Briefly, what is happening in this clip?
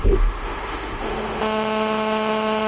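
A few sharp clicks of computer keyboard typing.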